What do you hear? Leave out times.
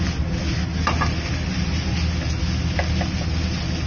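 Steady low hum of background noise.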